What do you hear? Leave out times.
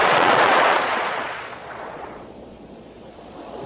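Small waves breaking and washing up on a shore.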